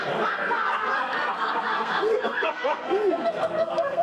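Audience laughing, many voices at once, loud and continuous.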